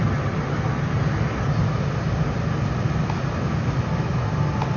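Halved lobsters sizzling on a steel teppanyaki griddle over a steady low rumble, with a few light clicks near the end.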